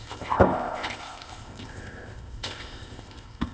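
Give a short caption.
Ratchet wrench loosening a 10 mm bolt on a tube in an engine bay.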